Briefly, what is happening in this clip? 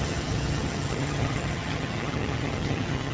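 2010 Subaru Legacy's 2.5-litre flat-four engine idling steadily.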